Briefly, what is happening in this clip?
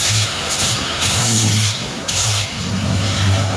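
A small power tool's motor running in short bursts, starting and stopping repeatedly, with clicks of work and people talking in the background.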